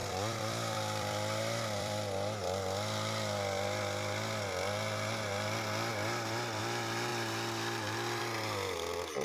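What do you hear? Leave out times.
Petrol chainsaw, a two-stroke, running at high revs while cutting through a fallen tree trunk.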